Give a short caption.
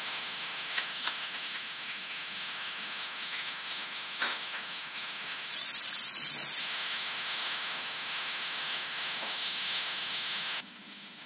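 Ground masala paste frying in hot oil in a kadhai, sizzling loudly and steadily.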